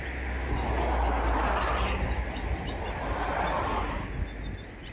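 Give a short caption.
Several vehicles passing one after another, each a swelling and fading whoosh with a deep rumble under the first few, while a perched flock of small birds chirps.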